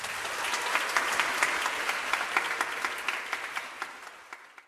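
Audience applauding: a dense patter of hand claps that builds over the first second, holds, then thins out and cuts off suddenly just before the end.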